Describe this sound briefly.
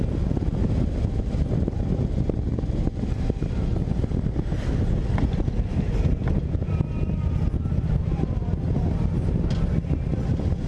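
A motorcycle riding at road speed: its engine runs steadily under a loud, low rush of wind on the microphone.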